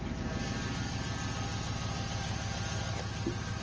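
2003 Chevy Silverado 2500HD's 6.0-litre V8 idling steadily, heard up close at the engine bay. The owner wants one of its belt pulleys heard, which he takes to be one of the truck's faults.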